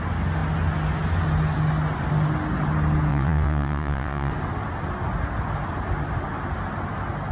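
Traffic on the adjacent street: a motor vehicle's low engine hum over steady road noise, growing to its loudest about three seconds in, then fading away.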